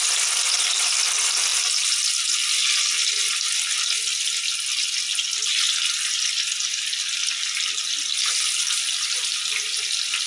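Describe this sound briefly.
Hilsa fish steaks, rubbed with salt and turmeric, sizzling in hot oil in a kadai, a steady hiss with a few brief louder surges as more pieces go into the pan.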